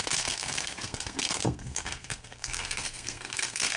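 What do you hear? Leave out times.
Plastic foil sachets of Samyang spicy chicken ramen sauce and flakes crinkling and tearing as they are handled, opened and shaken out by hand.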